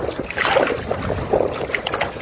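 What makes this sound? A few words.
kayak paddle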